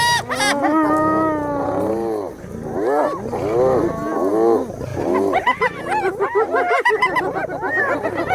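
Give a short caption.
Spotted hyenas calling in a long series.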